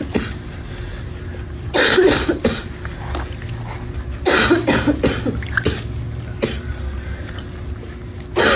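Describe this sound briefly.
A few short bouts of coughing, each made of one or several quick coughs.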